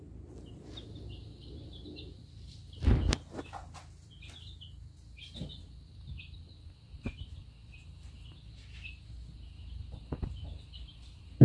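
Baby chicks peeping faintly, with short high peeps in quick runs. A few soft bumps from handling, the loudest about two and a half seconds in and another near the end.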